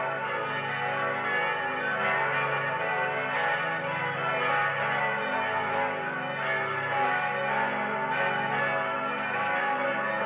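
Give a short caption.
Eight swinging church bells ringing together in a full peal, tuned to F sharp, A, C sharp, E, F sharp, G sharp, A and B. Their strikes overlap in a dense, continuous ringing that holds a steady level without pause.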